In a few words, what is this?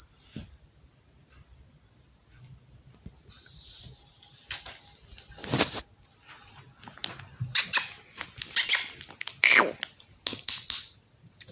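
cricket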